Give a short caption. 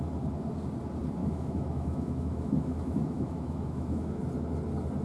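Steady low rumble of a South Western Railway Class 450 Desiro electric multiple unit running at speed, heard from inside the passenger carriage.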